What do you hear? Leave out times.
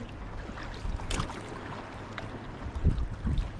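Greenland paddle strokes on a sea kayak.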